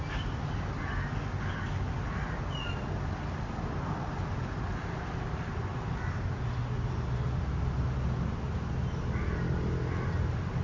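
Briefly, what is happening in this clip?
Outdoor field ambience: a steady low rumble and hiss.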